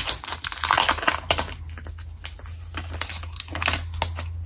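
Wrapping around a small stack of photocards crinkling and crackling as it is peeled open by hand, densest in the first second and a half, with lighter rustles and a few more crackles near the end.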